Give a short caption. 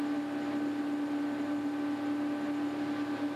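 Motorboat engine running at a steady cruising speed while towing an inner tube: an unbroken, even drone with a hiss of water and wind.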